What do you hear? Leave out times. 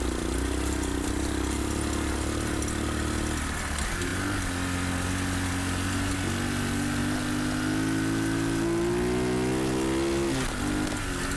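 Small horizontal single-cylinder engine of a Redcat CT70-clone mini bike being ridden, its revs climbing and dropping back several times.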